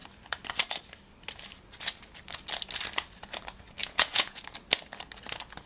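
Pyramorphix puzzle, a 2x2 shape-mod twisty puzzle, being turned quickly by hand: its plastic pieces click and scrape in an irregular run, with one sharper click about four and a half seconds in.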